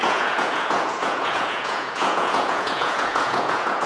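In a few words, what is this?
applause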